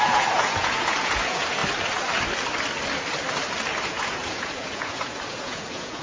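Crowd applause, many hands clapping, dying away gradually.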